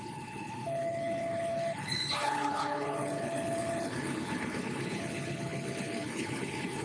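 Level-crossing warning alarm alternating between two tones, switching about once a second. About two seconds in, the approaching diesel locomotive sounds its horn for about a second. The rumble of the passing train then builds under the alarm.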